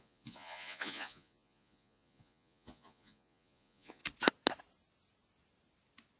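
Handling noises at a hot-staple plastic welding gun: a scraping rustle about half a second in, then a quick cluster of sharp clicks a little before the middle and one more click near the end, as a corner staple is fitted into the gun's brass tips.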